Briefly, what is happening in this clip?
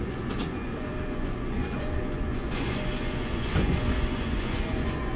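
Kobe Municipal Subway 6000-series train standing at a platform, its onboard equipment giving a steady low hum.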